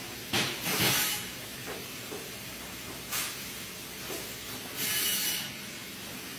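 Raw chicken being torn and cut apart with a boning knife on a plastic cutting board: short rasping, hissy scrapes of the knife and tearing skin and joints, with a low thud about half a second in, over a steady low hum.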